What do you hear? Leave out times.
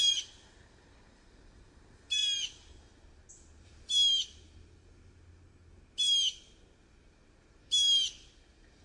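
American robin calling.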